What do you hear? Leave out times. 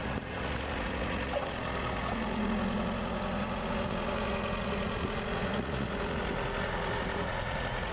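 1986 John Deere 675 skid steer loader's engine running at a steady speed.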